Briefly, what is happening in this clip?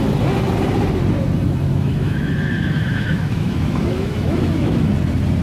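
A stream of motorcycles passing close by one after another, their engines running and rising and falling in pitch as each goes past.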